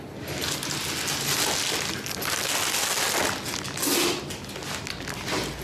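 Close crinkling and rustling handling noise near the phone's microphone, loudest about two and a half seconds in.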